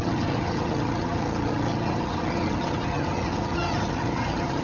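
A steady engine drone at constant speed, its even stack of tones unchanging throughout, with faint crowd voices behind it.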